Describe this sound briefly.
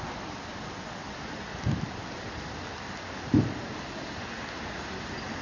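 Steady outdoor noise of wind on the microphone and road traffic.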